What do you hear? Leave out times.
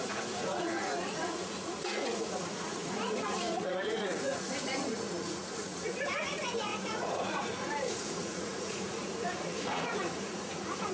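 Ambience of a busy eatery: steel plates, cups and utensils clink and clatter again and again over a steady hiss from the kitchen, with voices in the background.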